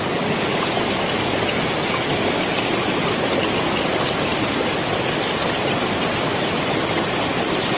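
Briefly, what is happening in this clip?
Small shallow stream running steadily over rocks, a constant trickling wash.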